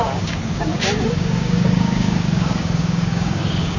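Low, steady hum of a motor vehicle engine that swells briefly mid-way, with two sharp taps in the first second and voices over it.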